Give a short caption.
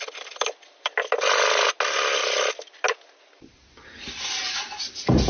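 Hand abrading of a walnut tray's edges: quick back-and-forth scraping strokes on the wood.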